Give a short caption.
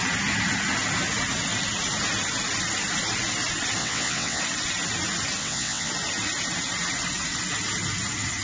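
Single-shaft can shredder running.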